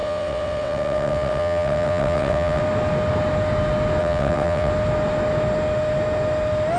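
Habu 50mm electric ducted fan jet in flight, its fan whining at a steady high pitch over a rush of air. The pitch steps up slightly about one and a half seconds in and rises again just before the end.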